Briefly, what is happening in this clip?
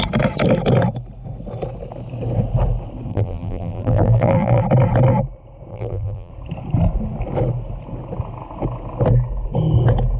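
Underwater sound through a GoPro housing among feeding killer whales.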